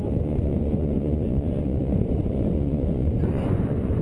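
Wind from the paraglider's flight buffeting an action camera's microphone: a steady low rumble, with a brief brighter gust about three and a half seconds in.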